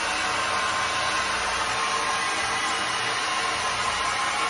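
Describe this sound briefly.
Oreck orbital floor machine running steadily, its pad scrubbing wet tile and grout: a continuous motor hum and scrubbing noise with a faint steady whine.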